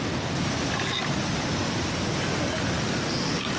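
A few faint clicks and knocks as thin wooden boards are laid over a small twig fire in a stone hearth. About three and a half seconds in, a steady high-pitched insect drone starts.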